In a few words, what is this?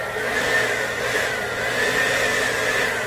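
hair dryer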